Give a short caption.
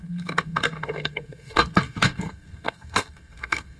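Plastic stamp ink pad cases clacking as they are snapped shut, set down on the work table and flipped open. It is an irregular string of sharp taps and clacks, about half a dozen of them loud.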